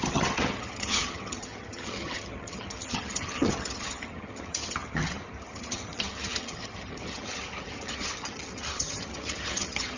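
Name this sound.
dog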